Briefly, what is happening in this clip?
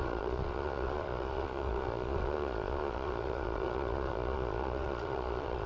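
Regional train running, heard from inside its unoccupied rear driver's cab: a steady drone of motor and wheels on rail.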